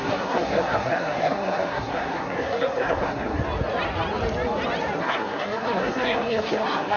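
Many people talking at once: a steady babble of crowd voices.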